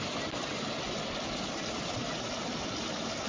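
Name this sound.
creek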